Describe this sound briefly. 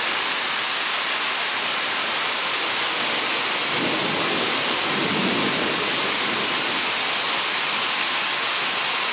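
Steady rain hissing through a thunderstorm, with rolling thunder.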